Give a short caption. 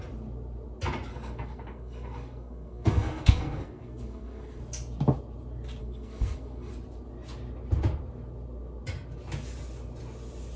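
Metal loaf pans knocking against oven racks and the oven rack and door clanking as bread pans are loaded into an electric oven: about six sharp knocks spread out.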